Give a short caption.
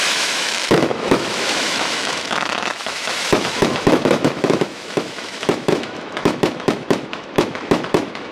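Fireworks display.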